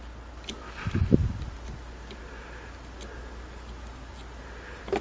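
Light clicks and a brief low knocking about a second in, from hand tools being handled on a workbench while a wire splice is held in a hemostat and soldered. A faint steady hum runs underneath.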